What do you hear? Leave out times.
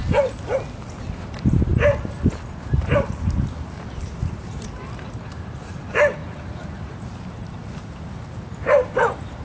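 Dogs barking in play.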